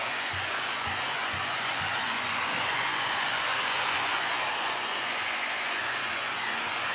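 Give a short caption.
Dyson V6 cordless stick vacuum running on carpeted stairs, a steady motor whine over airflow hiss.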